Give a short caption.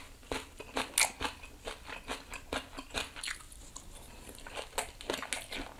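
Close-miked eating.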